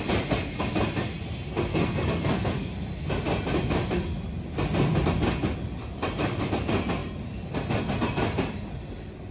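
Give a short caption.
CSX mixed freight train rolling past.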